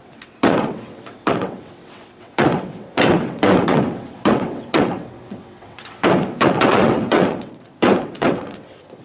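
Heavy thuds as a bed rail cap is pounded down by hand onto a Ford F-250 pickup's bed side: about fifteen blows in uneven groups over some eight seconds, stopping near the end.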